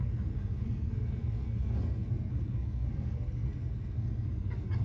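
Steady low rumble of car engines as cars drive slowly past.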